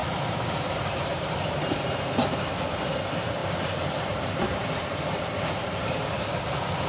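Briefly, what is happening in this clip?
Steady whirring hum of an induction cooktop heating oil in a metal wok, with a few faint clicks.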